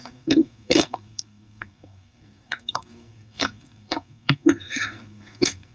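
A run of about fifteen short, sharp clicks and smacks at uneven spacing, the loudest about a second in and again near the end, with a faint low hum between them.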